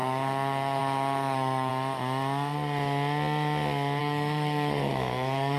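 Small two-stroke gas chainsaw revved up and held at high speed while cutting hard dead lilac wood with a dull chain. The engine pitch climbs at the start and dips briefly twice as the chain bites.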